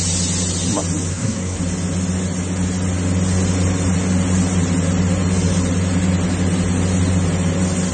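Airbrush spraying paint: a steady hiss of air, over a steady low mechanical hum.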